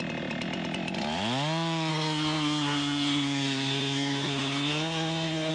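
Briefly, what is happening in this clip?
Two-stroke chainsaws cutting firewood logs.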